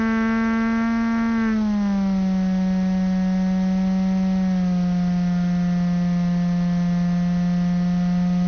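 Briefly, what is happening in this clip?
Electric motor and propeller of a HobbyKing Bixler RC plane, heard from its onboard camera, running with a steady whining hum.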